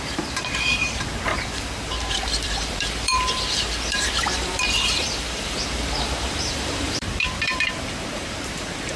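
Metal spoon stirring batter in a ceramic bowl, striking the bowl's side in scattered sharp clinks that ring briefly; the loudest comes about three seconds in, and a quick cluster follows near the end.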